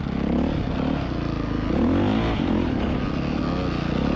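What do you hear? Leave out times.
Dirt bike engine running as it is ridden along a trail, heard from the rider's helmet.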